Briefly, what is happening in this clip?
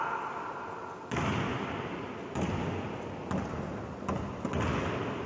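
Basketball bouncing on a gym floor, each bounce echoing long in a large empty sports hall.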